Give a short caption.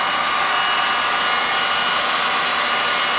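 Electric heat gun running steadily, its fan blowing hot air over wet epoxy resin with a steady rush and a faint whine.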